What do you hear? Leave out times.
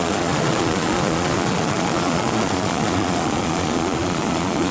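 MTR M-Train electric multiple unit running through the station platform without stopping: a loud, steady rumble of wheels and running gear with a low steady hum of motor tones.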